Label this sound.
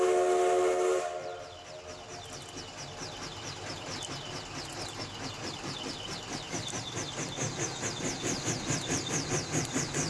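steam locomotive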